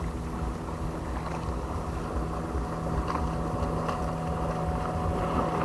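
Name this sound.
wind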